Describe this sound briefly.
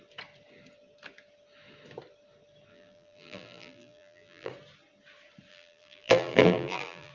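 Raw chicken pieces dropped into a kadai of water on the stove: a few faint clinks.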